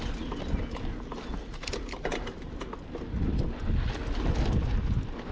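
Mountain bike clattering over rough trail, with irregular knocks and rattles over a constant low rumble.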